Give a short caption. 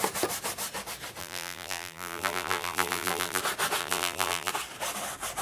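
Bristle detailing brush scrubbing textured black plastic bumper trim wet with cleaner, in rapid back-and-forth strokes that pause and restart a few times. This is the deep-cleaning stage that lifts ground-in dirt out of faded trim.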